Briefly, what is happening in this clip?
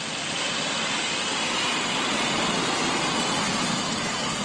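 Radio-controlled full-metal Tiger tank model driving across grass, with the steady running noise of its drive motors, gearboxes and metal tracks.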